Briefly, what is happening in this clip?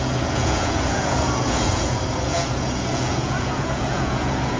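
Diesel engines of several large combines running and revving as they ram each other in a demolition derby, a heavy low rumble that swells and eases, with crowd voices throughout.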